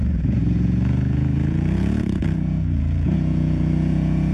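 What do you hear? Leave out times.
Honda Transalp XL750's parallel-twin engine running under a rider's throttle, its note repeatedly climbing and dropping as it accelerates and eases off.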